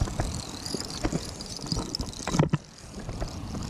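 Low, steady rumble with scattered light knocks and rustles from handling a small action camera outdoors, as the angler works a lure snagged in the rocks.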